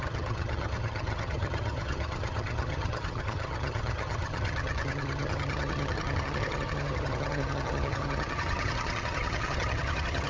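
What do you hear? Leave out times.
Caterpillar D6 9U crawler dozer's six-cylinder diesel engine running with a deep, loud rumble as the machine works.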